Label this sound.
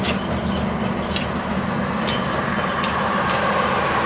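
tow tractor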